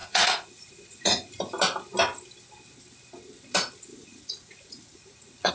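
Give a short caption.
Metal ladle scraping and clanking against a metal wok in short bursts while onions and garlic are stirred as they sauté.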